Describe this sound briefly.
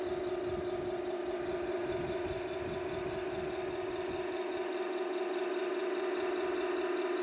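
Tamiya 1/16-scale radio-controlled Tiger I tank driving, its drive giving a steady mechanical whine.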